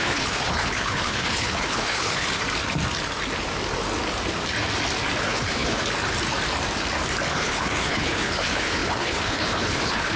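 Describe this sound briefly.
Steady rush of water pouring from an inlet pipe into a large round fish-rearing tank.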